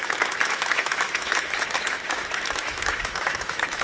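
Audience applauding, many hands clapping, tapering off toward the end.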